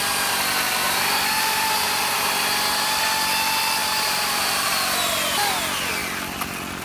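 Corded electric chainsaw running with a steady high whine as its bar cuts into the top of a log. About five and a half seconds in, the whine falls in pitch and fades as the chain winds down.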